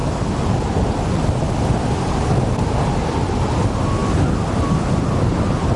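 Wind buffeting the microphone: a loud, steady, low rumbling rush of air with no breaks, typical of airflow over a camera carried in flight.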